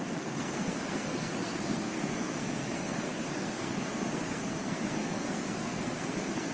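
A steady, even rushing noise, with three faint, quick high chirps about one and a half seconds in.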